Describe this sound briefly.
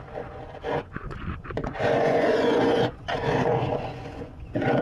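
A big metal spoon scraping flaky frost off the inside walls of a freezer, in a run of irregular strokes.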